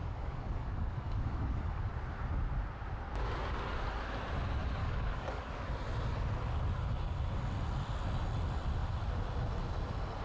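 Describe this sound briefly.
Wind buffeting the microphone and road noise while riding along a road with traffic close by, a steady low rumble throughout.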